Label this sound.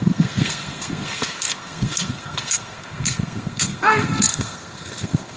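dog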